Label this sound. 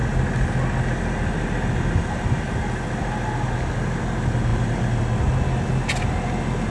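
ambience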